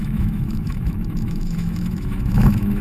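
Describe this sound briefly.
Honda S2000's four-cylinder engine on a hard autocross run, heard from inside the open cockpit.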